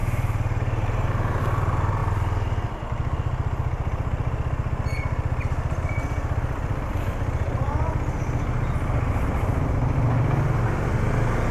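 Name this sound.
motorcycle engine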